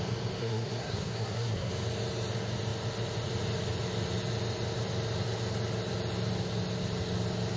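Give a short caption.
Steady drone of a light aircraft's piston engine and propeller heard from inside the cabin in level cruise, over a constant hiss of air.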